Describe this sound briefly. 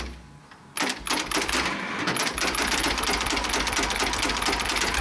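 Long-dormant Allis-Chalmers Model B tractor engine.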